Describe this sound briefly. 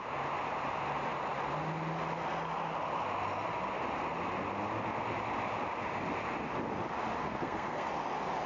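Wind rushing over the microphone of a camera riding on a moving bicycle, mixed with the running of car traffic alongside.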